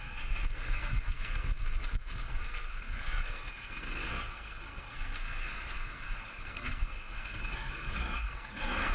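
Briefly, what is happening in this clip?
Enduro dirt bike's engine running as it is ridden over rough ground, its pitch rising and falling with the throttle.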